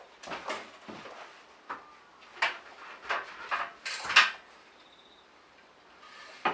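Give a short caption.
Wood being scraped and rubbed in short, irregular strokes, in clusters with pauses between them.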